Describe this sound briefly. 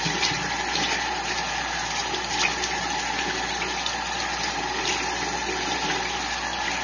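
Bathroom sink faucet running steadily into the basin during face washing.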